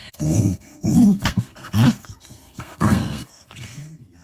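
Corgi growling in four short grumbling bursts, about a second apart.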